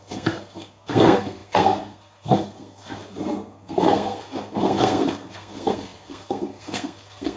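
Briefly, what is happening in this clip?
Wooden spatula stirring and scraping a sticky grated mixture in caramelised sugar syrup around an aluminium wok.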